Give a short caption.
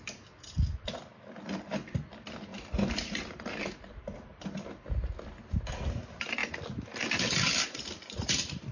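Diecast toy cars clicking and clattering against one another and the wooden tabletop as they slide into a flap-covered hole and drop through it. The clicks come in irregular bursts.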